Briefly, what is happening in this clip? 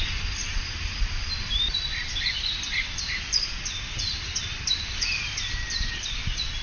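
Small birds chirping.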